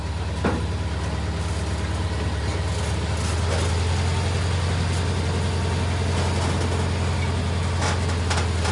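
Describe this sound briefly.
A vehicle engine running steadily.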